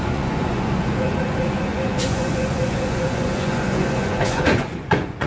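First-generation MTR M-Train electric multiple unit running, heard from inside the car: a steady rumble of wheels and traction equipment with a steady hum, then a few sharp clacks about four seconds in.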